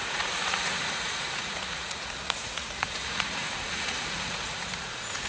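Light drizzle: a steady hiss with scattered sharp ticks of raindrops, over a low steady hum.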